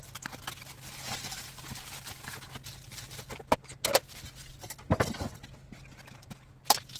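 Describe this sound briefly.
Irregular knocks and clatter of household items and organizer shelf parts being moved around inside a kitchen sink cabinet.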